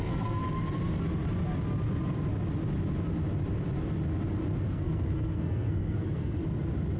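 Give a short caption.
Boeing 777-200ER's Rolls-Royce Trent engines running at low thrust, heard from inside the cabin as a steady, loud rumble while the jet rolls on the ground.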